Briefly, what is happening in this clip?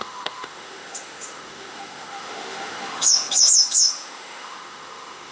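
Purple-rumped sunbird calling with sharp, very high chirps.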